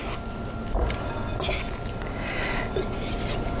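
Metal spoon stirring stiff, shaggy bread dough in a mixing bowl, scraping and knocking against the bowl's side three times, with a faint ring from the bowl.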